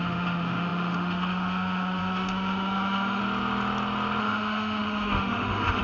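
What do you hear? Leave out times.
WISSOTA Pure Stock dirt-track race car's V8 engine at racing throttle, heard from inside the cockpit.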